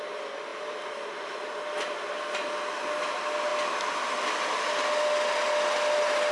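EP1M electric locomotive passing close under power, its blowers and traction motors giving a steady whirring hum with a held whine that grows louder as it draws near.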